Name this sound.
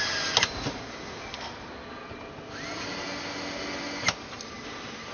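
power screwdriver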